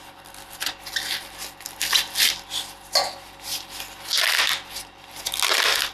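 Green husks being torn and peeled back from fresh ears of corn, as a series of short rips and crackles. The two loudest come about four and five and a half seconds in.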